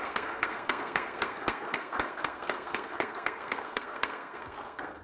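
A small audience applauding, with one person's claps loud and close over the softer clapping of the rest, about four a second. The applause dies away about five seconds in.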